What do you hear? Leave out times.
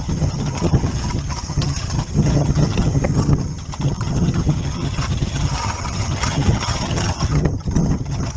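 Touring skis clattering and scraping over icy, wind-crusted snow on a downhill run: an uneven run of rough knocks over a steady high hiss.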